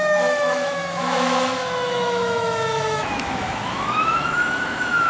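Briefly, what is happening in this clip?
Emergency vehicle sirens on responding fire apparatus, loud.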